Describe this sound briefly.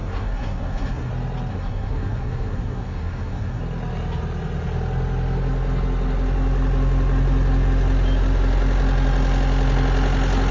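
Diesel engine of a Cat 907H compact wheel loader idling steadily at an even pitch.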